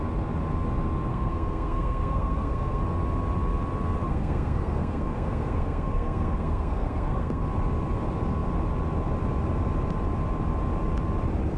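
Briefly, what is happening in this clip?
KTM Duke 390's single-cylinder engine at high revs through an Akrapovic exhaust, in top gear at around 150 km/h, its note climbing slowly as the bike gains speed.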